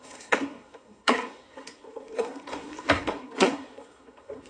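A handful of sharp knocks and clatters, about four of them loud, as the plastic parts of a Bosch Rotak lawnmower are handled and moved about during assembly.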